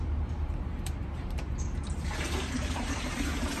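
Water running steadily through backyard pool plumbing over a low, steady hum, with a faint tone joining a little past halfway.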